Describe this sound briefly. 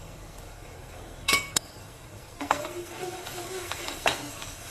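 Wooden spatula stirring and scraping masala into onions and tomatoes in a metal pressure cooker, in a run of strokes against the pot.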